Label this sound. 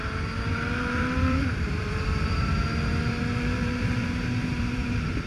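motorcycle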